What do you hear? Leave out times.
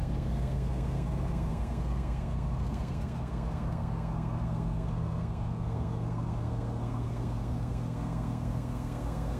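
Mk3 Toyota Supra's turbocharged JZ straight-six droning steadily, heard from inside the cabin while cruising at a near-constant engine speed.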